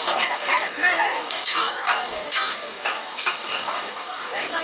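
Metal spatula scraping and clicking against a teppanyaki griddle, with a few sharp clacks, over the steady sizzle of food frying on the hot plate.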